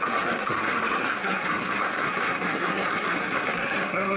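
Electric countertop blender switched on and running steadily, grinding coconut with milk in its glass jar.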